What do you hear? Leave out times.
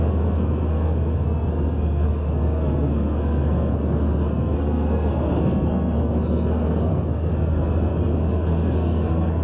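Steady road noise inside a moving car's cabin at highway speed: a constant low rumble of engine and tyres.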